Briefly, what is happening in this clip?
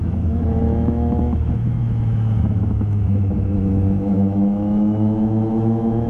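Triumph Street Triple RS's inline three-cylinder engine running at moderate road speed. Its pitch rises and eases off several times with the throttle.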